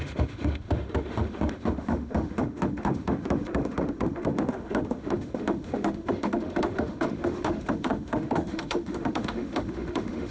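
Several claw hammers driving nails into wooden floor framing, the strikes of different hammers overlapping in an uneven, rapid clatter of several blows a second.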